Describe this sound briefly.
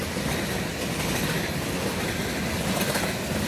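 Empty covered hopper cars of a BNSF unit grain train rolling past close by: a steady, loud rumble with the clickety-clack of wheels over rail joints.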